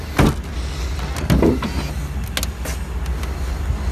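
Clunks from a 2013 Honda Pilot's rear liftgate hardware being handled. One sharp, loud clunk comes about half a second in and a softer one about a second later, then a few light clicks, over a steady low rumble.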